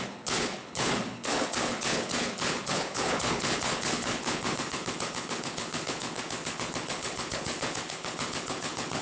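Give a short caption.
A home-built three-phase coil firing, its discharges giving a steady series of sharp cracks.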